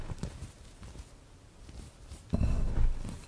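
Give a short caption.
Hands squeezing and crumbling handfuls of powdery gym chalk in a bowl.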